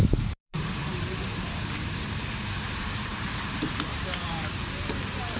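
Voices for the first moment, cut off by a brief dropout, then steady outdoor street-market background noise: a low rumble with a few faint clicks and faint distant voices.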